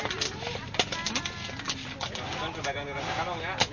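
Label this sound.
motorcycle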